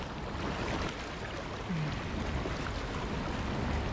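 Steady rush of river water and heavy rain, with a low rumble of wind on the microphone.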